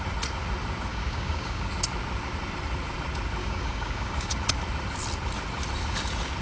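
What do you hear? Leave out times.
Tyre-plug tools being handled at a car tyre: scattered small clicks and scrapes as the plug is set and trimmed, over a steady low hum.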